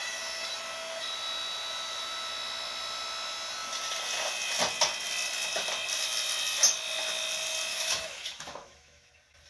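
Yardworks 6.5-ton electric hydraulic log splitter starting up and running with a steady whine as its ram presses electric motor stators against the wedge. Several sharp cracks come about four and a half to six and a half seconds in as the stators start to split and shift, and the motor stops about eight and a half seconds in.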